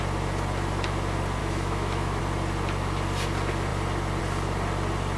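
Steady low hum with a few faint, light clicks of small brass lock pins and the lock plug being handled on a rubber mat.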